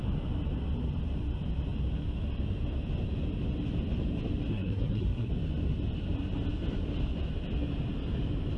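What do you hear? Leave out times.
Freight train's covered hoppers and tank cars rolling past, steel wheels running over the rail joints in a steady rumble, with a faint high ring from the wheels on the rail above it.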